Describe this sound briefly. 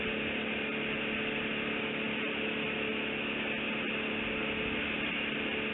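A steady mechanical drone with a low hum and hiss.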